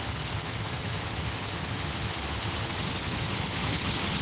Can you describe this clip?
midnight grasshopper
A foreground grasshopper around midnight. Other grasshopper further.
Some light wind makes high dry gasses wrinkling. A faraway dog
Nivillac, France, jully 2022
Recorded with a pair of Clippy EM 172 in an AB setup
recorded on Sounddevixe mixpre6
nature, Britany, France, night, insects, crickets, ambiance, grasshopper, summer, field-recording, hot